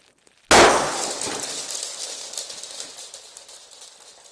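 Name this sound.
firecracker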